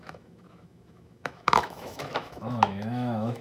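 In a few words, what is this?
book page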